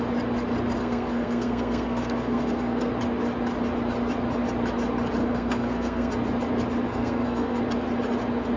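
A steady hum with faint small clicks and scrapes of a bolt being turned in by hand into a plastic motorcycle side fairing.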